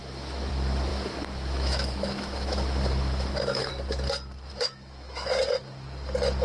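Metal camping pots and stove parts clinking and scraping as they are handled, with a handful of sharp clicks spread through. A low rumble runs underneath, swelling and fading.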